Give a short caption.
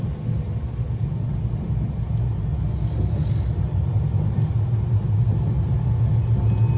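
Running noise of a 71-932 "Nevsky" tram under way, heard from inside the car: a steady low rumble from the wheels on the rails and the drive.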